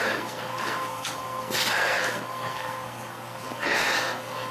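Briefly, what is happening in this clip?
A person's forceful breaths during a set of dumbbell shoulder presses.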